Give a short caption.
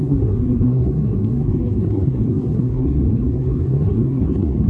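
Steady low rumble inside the cabin of a Boeing 737-900 in its climb after takeoff: the CFM56-7B engines at climb power mixed with airflow noise.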